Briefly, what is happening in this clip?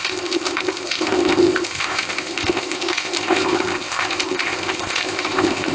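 Underwater sound picked up by a camera on a shallow coral reef: a steady low hum that breaks off briefly a few times, under many scattered sharp clicks and crackles.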